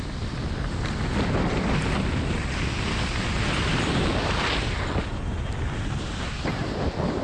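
Wind buffeting an action camera's microphone while skiing downhill, a steady heavy rumble, with a higher rushing hiss of skis over snow that swells and fades several times.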